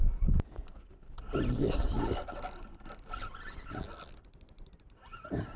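Spinning reel being cranked, winding in line with a hooked pike on, its gears giving a thin whine that comes and goes, with a short run of fast clicks about two-thirds through.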